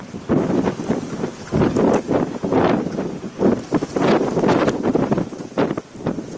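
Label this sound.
steam locomotive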